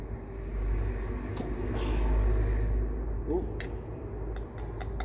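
Glass jar's screw lid being twisted open by hand, with a sharp click about one and a half seconds in followed by a brief hiss, and a run of small clicks near the end as the lid comes free. A steady low rumble runs underneath and swells in the middle.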